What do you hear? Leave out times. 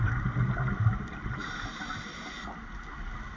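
Scuba diver breathing through a regulator underwater: a short hiss as each breath is drawn.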